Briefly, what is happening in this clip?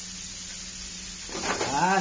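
Chopped tomatoes and onions sizzling hard in hot oil in a frying pan over a high gas flame. A metal spoon stirs them and scrapes against the pan again and again.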